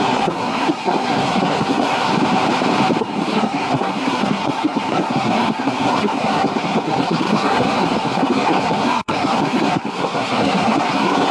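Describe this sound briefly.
Steady mechanical noise with a faint constant tone running through it.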